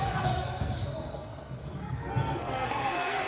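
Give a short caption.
Live basketball play on a hardwood gym court: the ball bouncing as it is dribbled, running feet and short squeaks, and players and spectators calling out, all echoing in the large hall.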